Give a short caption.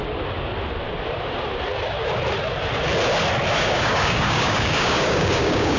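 F-15E Strike Eagle fighter jets taking off at full power.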